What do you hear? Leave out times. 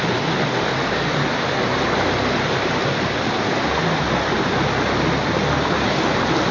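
Steady, even outdoor rushing ambience with no distinct events.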